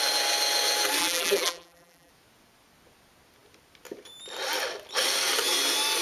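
Cordless drill boring two holes through an OSB shelf board: two steady runs of about two seconds each, the second starting after a short spin-up, with a pause between.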